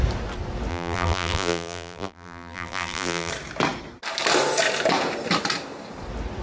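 Two hand-held work lamps, an explosion-proof LED lamp with a metal cage guard and an ordinary lamp, dropped from about 7 metres onto a concrete floor. There is a sharp crash about one and a half seconds in, then a run of clattering impacts as they hit and bounce. This is a drop test in which the ordinary lamp breaks.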